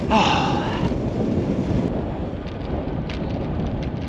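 Wind buffeting the microphone of a bicycle-mounted action camera while riding: a steady rumbling noise. About half a second in comes a short, breathy sound from the rider.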